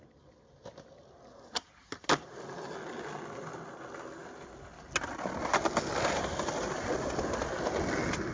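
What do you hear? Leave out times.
Skateboard wheels rolling over rough asphalt.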